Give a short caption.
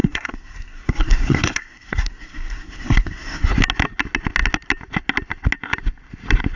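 A dog's running strides through snow, heard from a GoPro HD Hero 3+ strapped to its harness: a fast, irregular patter of thumps and crunches, with the camera knocking and rubbing against the harness and fur.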